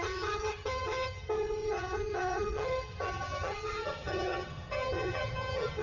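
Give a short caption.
Bus's roof-mounted basuri telolet horn set, a cluster of air-horn trumpets, playing a fast stepped tune.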